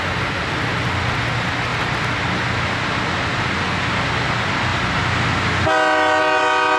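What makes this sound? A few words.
rail grinder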